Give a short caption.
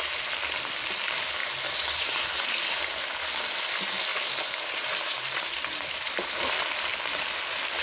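Pieces of dhela fish frying in hot oil in a kadai, a steady dense sizzle, while they are turned over with a metal spatula. There are a few light ticks from the spatula in the pan.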